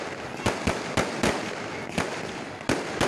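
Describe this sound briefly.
Fireworks bursting in the air.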